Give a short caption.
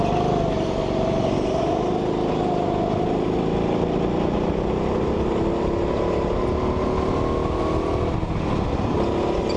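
Go-kart engine heard from the driver's seat, running hard around the track.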